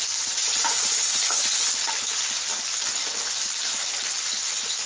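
Chopped vegetables sizzling steadily in hot oil and butter in a nonstick pot, with a wooden spatula stirring them and scraping and tapping against the pan now and then.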